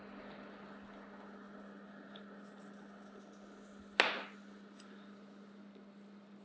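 Kitchen knife trimming the stem off an eggplant, with one sharp knock about three and a half seconds in, over a steady low hum.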